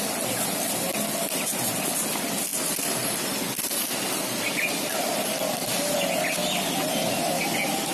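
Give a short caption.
Rural outdoor ambience by a pond: a steady background hiss with faint bird chirps and scattered small clicks.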